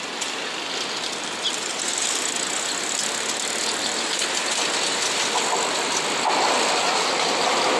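JR West 227 series electric train rolling past slowly: a steady rush of wheels on rail with scattered clicks, swelling about one and a half seconds in, and a heavier clunk about six seconds in.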